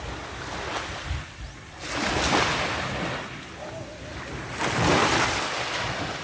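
Small waves breaking and washing up a sandy beach: a steady hiss of surf, with two waves swelling and fading, one about one and a half seconds in and one about four and a half seconds in.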